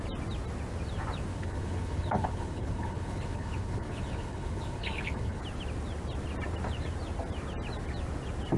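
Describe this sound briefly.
Young chickens peeping over and over in short, high, falling calls.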